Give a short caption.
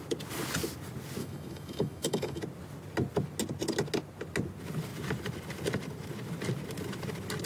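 Scattered clicks, taps and rattles of a screwdriver and plastic parts as the clock spring assembly on a Volkswagen Mk7 steering column is unscrewed and worked loose by hand.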